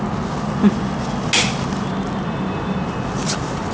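A few short clicks and rustles from hands fitting a small strap harness with a metal ring onto a cockatiel, over a steady low hum.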